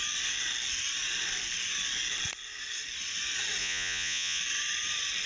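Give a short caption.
Chainsaws cutting into blocks of ice, their engines revving up and down again and again.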